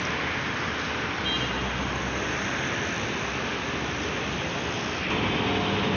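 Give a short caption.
Steady street traffic noise.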